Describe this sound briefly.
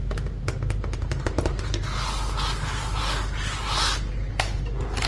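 A sheet of drawing paper being handled: a rapid run of light clicks and taps.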